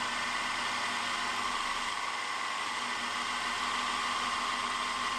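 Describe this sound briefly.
Milling machine spindle starting with a rising whine and running steadily while a 6 mm drill cuts into a 6082-T6 aluminium conrod blank.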